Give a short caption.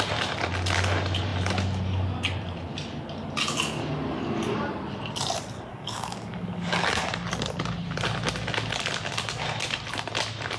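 Doritos tortilla chips being bitten and chewed: repeated crisp crunches, one after another.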